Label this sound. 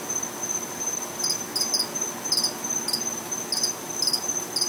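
cricket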